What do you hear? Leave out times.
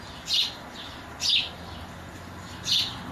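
Duckling peeping.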